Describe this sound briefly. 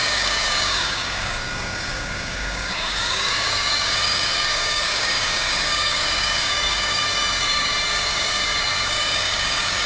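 Hot-air plastic welding gun running steadily, its blower motor giving a high whine.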